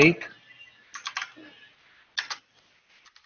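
Computer keyboard typing: several short runs of keystrokes with pauses between them.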